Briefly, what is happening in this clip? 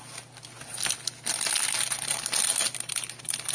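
Plastic packaging crinkling and tearing as a small parcel is unwrapped by hand, with frequent sharp clicks and taps.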